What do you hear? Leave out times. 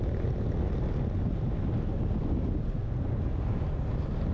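A motorcycle being ridden along a road: the engine runs steadily under a constant low rush of wind buffeting the microphone.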